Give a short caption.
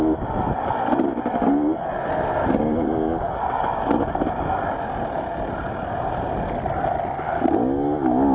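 Enduro dirt bike engine revving up and down again and again with the throttle as it is ridden over a rough dirt trail, heard from the bike.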